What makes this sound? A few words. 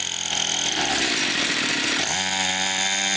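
dirt bike engine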